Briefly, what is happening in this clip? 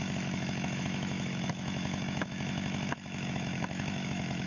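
Two-stroke chainsaw cutting into the trunk of a dead standing pine.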